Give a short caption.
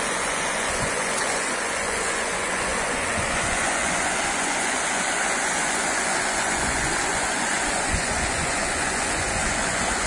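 Water rushing out from under the sluice gates of a small concrete barrage and churning into the river below, a steady rush.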